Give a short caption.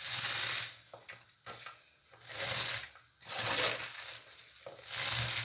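Shredded white cabbage and chopped greens being tossed and squeezed by hand in a stainless steel bowl.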